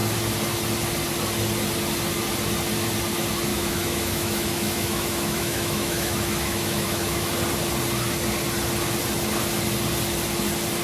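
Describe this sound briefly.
Steady machine hum with an even hiss and a constant drone, like a workshop extractor or ventilation fan running, with faint scraping of a hand sanding block on body filler on a car's wheel arch.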